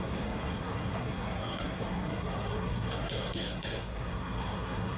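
Steel ladle clinking against aluminium cooking pots while spiced oil is ladled over biryani rice: a faint clink about two seconds in, then three sharp clinks in quick succession a little past three seconds in. A steady low rumble runs underneath throughout.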